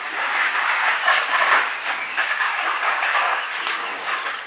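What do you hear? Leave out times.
Morning chorus of birds and frogs calling together: dense chirping and trilling.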